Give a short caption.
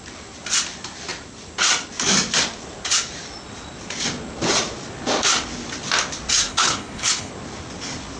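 Metal putty knife scraping joint compound along a Hardiflex fiber-cement ceiling seam and off a hawk, in irregular short strokes with quieter pauses between.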